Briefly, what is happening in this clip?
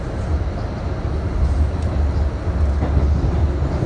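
Interior running noise of an R68A subway car at speed: a steady low rumble of steel wheels on the rails.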